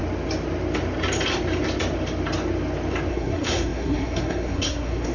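Scattered light clicks and taps, a sharper one a little under three and a half seconds in and another about a second later, over a steady low room hum such as a fan.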